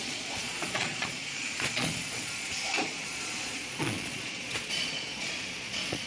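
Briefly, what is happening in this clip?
A kitchen towel roll bundle packing machine running, with a steady hiss and hum.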